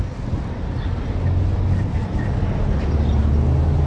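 Low, steady outdoor rumble that grows a little louder in the second half.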